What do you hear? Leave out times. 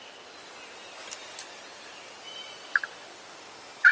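Turkey yelping.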